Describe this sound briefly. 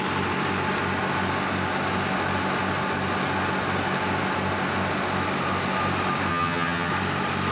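Tractor engine running steadily, driving a wheat thresher, with a fast, even engine pulse and a thin high whine that comes and goes.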